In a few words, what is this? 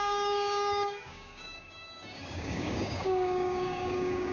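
train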